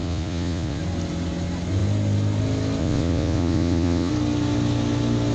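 Pontoon boat's motor running steadily, heard from on board. About two seconds in it picks up, getting louder, with its pitch rising slightly.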